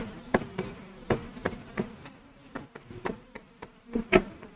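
Chalk writing on a blackboard: faint, irregular taps and short scratches as each letter is stroked, a few louder strokes near the end.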